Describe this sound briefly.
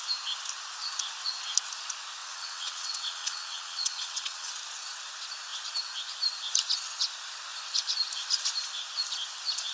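Redpolls twittering faintly with many short, high chirps, mixed with a few sharp clicks.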